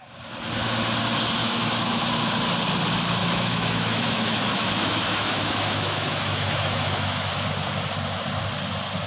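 Fire engine running as it drives slowly through floodwater, its engine a steady low drone under a loud, steady rush of water thrown up by the wheels.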